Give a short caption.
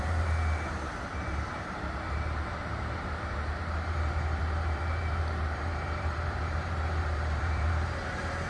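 Volvo diesel engine of a Colmar SL160D railcar mover running under load as it pulls a rail wagon, a steady deep rumble. Over it, a high warning beeper repeats at an even pace.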